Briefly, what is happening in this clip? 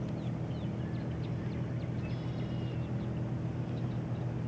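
A steady low motor drone, even in pitch throughout, with faint short high chirps of birds now and then.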